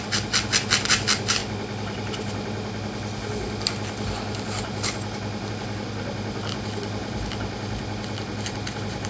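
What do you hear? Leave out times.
Close-up crackling and scratching of coarse hair as fingers and a wooden comb pull apart the strands of cornrow braids.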